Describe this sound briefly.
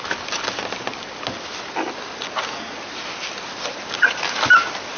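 A litter of two-and-a-half-week-old puppies whimpering and squealing.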